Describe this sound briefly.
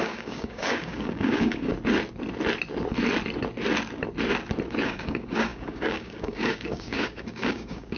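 Close-miked chewing of crispy fried food: a dense run of crisp crunches and bites.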